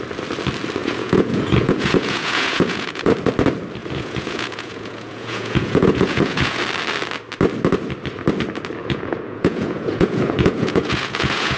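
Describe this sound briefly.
Geisha Crash Box compound firework battery firing shot after shot: sharp bangs in quick runs.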